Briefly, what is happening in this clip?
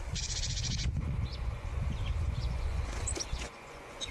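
Japanese tits flying to and from a seed feeder close by.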